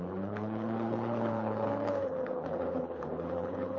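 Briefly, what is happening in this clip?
2012 Arctic Cat F1100 Turbo snowmobile's turbocharged four-stroke three-cylinder engine running hard at speed, revving up and down as the throttle is worked.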